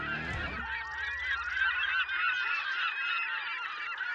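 A large flock of birds calling, many short calls overlapping at once. A low steady tone fades out about a second in.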